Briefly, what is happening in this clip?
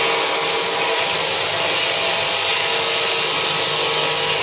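Mitsubishi MH-50C horizontal machining center milling a metal block under flood coolant: a steady cutting noise carrying several constant tones from the spindle and cutter, mixed with the hiss of coolant spray.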